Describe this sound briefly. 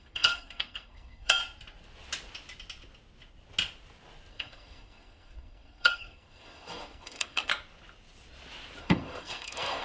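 Scattered sharp metallic clicks and clinks of hand tools as a torque wrench is worked on the crankshaft accessory pulley bolt, with softer handling rustles in between.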